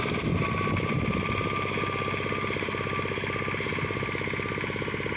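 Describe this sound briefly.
Small engine of a self-propelled wheat reaper running at a fast, even beat while cutting wheat, growing fainter as the machine moves away.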